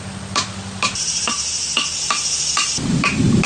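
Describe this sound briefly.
Sharp wooden knocks in quick series as a blade chops points onto wooden stakes against a log.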